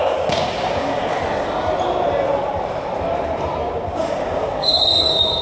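Volleyball play: a loud shout at the start, a sharp ball hit about half a second in, and players and spectators shouting and chattering. A referee's whistle is blown for about a second near the end, stopping the rally.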